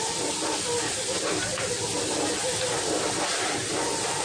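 Pressure washer jet spraying water onto a car's body panels and wheel: a steady hiss.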